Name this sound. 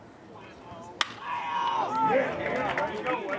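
baseball bat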